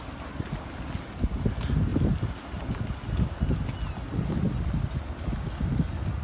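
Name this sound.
wind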